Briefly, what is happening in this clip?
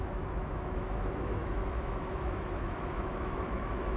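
Steady rumble of a train running along the Rhine valley railway below.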